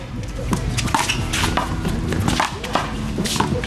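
Handball rally: the small rubber ball slapped by hand and smacking off the wall and court, a string of sharp smacks about two a second, some louder than others.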